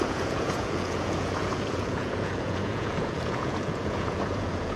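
Steady rush of a shallow, fast-flowing river running over riffles.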